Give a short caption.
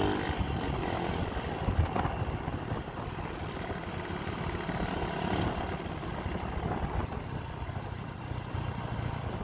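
Motorcycle engine running steadily while riding along a road, with wind and road noise heard from the rider's seat.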